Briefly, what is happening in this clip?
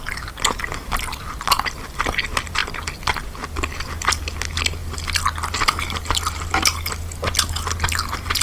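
Close-miked chewing and wet mouth sounds of eating king crab meat dipped in Alfredo sauce, with clicking and crackling throughout.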